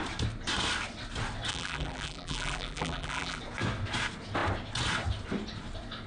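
Hand pressing and turning a frog leg in a plastic bowl of panko breadcrumbs: irregular soft rustling and scraping of the crumbs against the bowl, with one sharp tap about three and a half seconds in.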